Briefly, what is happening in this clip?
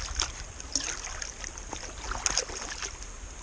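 Kayak paddle strokes in calm water.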